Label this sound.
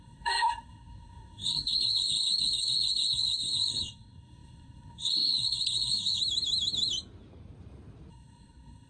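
whistle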